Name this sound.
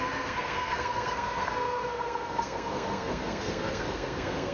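freight train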